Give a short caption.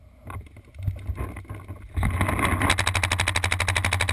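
Paintball markers firing.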